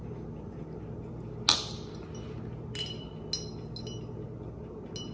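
A handful of light clinks from a metal spoon against dishes over a low steady hum. The sharpest comes just under one and a half seconds in, and a few smaller ones follow.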